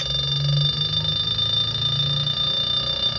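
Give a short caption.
Brushless three-phase washing-machine motor, run by a simple transistor pulse circuit, spinning fast as its supply is turned up to 48 volts: a steady high-pitched whine over a low hum.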